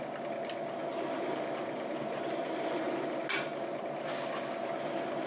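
A metal fork clinks once against a ceramic plate as it is set down, a sharp click about three and a half seconds in, over a steady low background hum.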